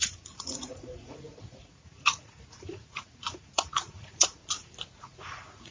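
Close-up crunchy chewing of raw young mango slices dipped in spicy rujak sauce, a string of sharp, crisp crunches a few per second.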